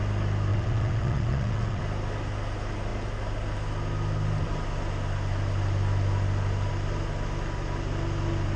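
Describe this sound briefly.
Articulated lorry's diesel engine running at low revs while the truck reverses onto a loading dock, its steady hum swelling and easing a few times.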